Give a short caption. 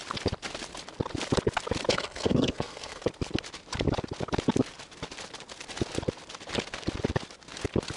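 Footsteps through tall grass and bracken ferns, with stems and leaves brushing and crackling against the walker and the camera: irregular soft thuds and rustles.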